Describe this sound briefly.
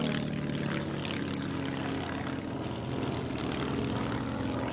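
Propeller engines of two Van's RV-8 aerobatic aircraft flying a formation display pass overhead.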